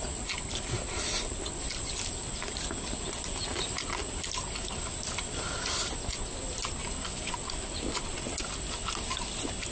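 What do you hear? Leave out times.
Close-up chewing and mouth sounds of a person eating fried chicken and rice by hand, a scatter of small wet clicks and smacks.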